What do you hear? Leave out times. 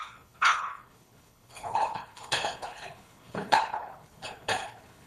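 Stacks of Onta-ware stoneware bowls being lifted and set down, the ceramic clinking and knocking against itself in irregular clatters.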